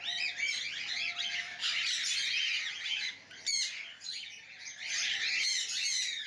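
Many small aviary birds chirping and chattering over one another, with a sharp call about three and a half seconds in and busier chatter near the end.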